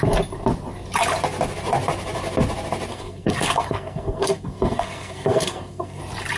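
Water sloshing and splashing irregularly as a plastic gold pan of paydirt is swirled and dipped in a tub of water during gold panning.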